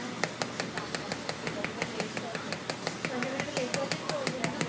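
A small metal tool rapidly striking the tempered-glass screen protector on an iPhone 5: sharp hard taps, about six a second, beginning about half a second in.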